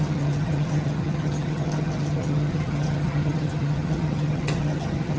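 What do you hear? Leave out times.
Quail deep-frying in a kadai of hot oil, the oil bubbling and sizzling steadily, over a constant low hum.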